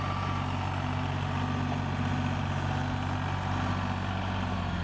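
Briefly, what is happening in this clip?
1997 John Deere 5400 tractor's 2.9-litre three-cylinder diesel engine running, its speed changing between steady levels.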